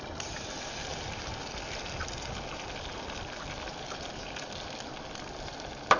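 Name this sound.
frying eggs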